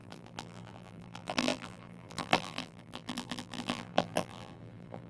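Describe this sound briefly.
Cordless angle grinder spinning up and cutting through a thin steel rod with its cutoff disc. Its steady whine dips briefly in pitch a few times.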